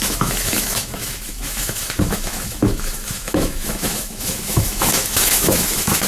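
Plastic shrink-wrap film crinkling as it is pulled off a cardboard box, with a series of short knocks and taps as the box is handled on a table, the crinkling busiest near the end.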